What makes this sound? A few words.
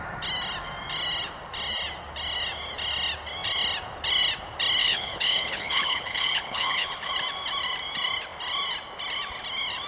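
river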